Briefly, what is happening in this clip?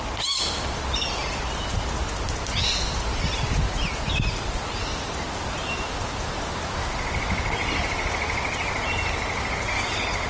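Birds calling at intervals outdoors.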